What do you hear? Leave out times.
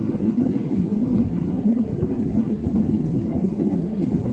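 Steady roar of an airliner's jet engines and rushing air heard inside the passenger cabin during the climb.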